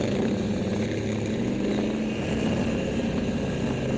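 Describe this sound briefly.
ATV engines running as the quads ride through snow, revving up and easing off several times.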